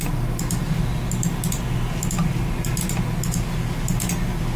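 Typing on a computer keyboard: short clicking keystrokes in small irregular clusters, over a steady low hum.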